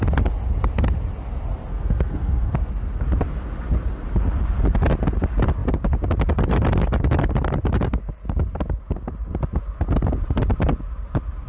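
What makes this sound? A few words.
rumble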